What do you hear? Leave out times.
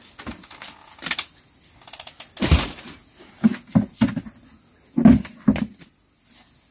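Insects, crickets or cicadas, keep up a steady high-pitched trill.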